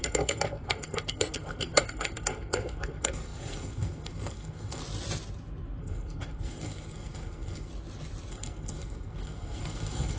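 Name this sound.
spoon stirring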